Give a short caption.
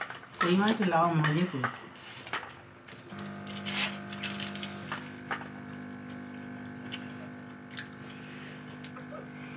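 Hands mixing and scooping rice on stainless steel plates, with scattered light clinks and scrapes of fingers and bangles against the metal.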